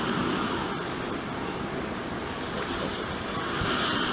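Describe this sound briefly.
Steady rushing outdoor noise with no distinct tones.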